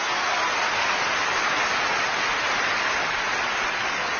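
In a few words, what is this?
audience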